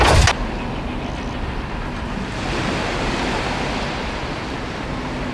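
Sun loungers clattering as one is set down on a stack, a short rattling knock just after the start. Then a steady soft hiss of open-air background noise.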